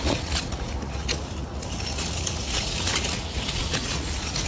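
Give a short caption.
Rustling with scattered light clicks and snaps as grapes are picked through the bird netting over a grapevine.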